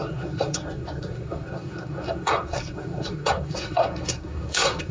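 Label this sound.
screwdriver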